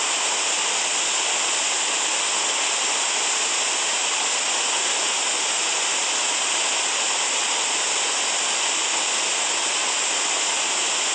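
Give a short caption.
Mountain creek cascading over granite boulders: a loud, steady rush of white water.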